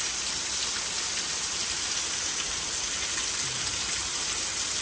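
Heavy rain falling steadily, with runoff pouring off the edge of a porch roof onto the grass below: an even, unbroken hiss of rain.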